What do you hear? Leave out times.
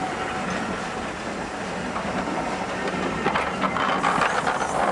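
Passenger coaches of a steam-hauled train rolling past close by, a steady rumble with wheels clicking over the rail joints at irregular intervals.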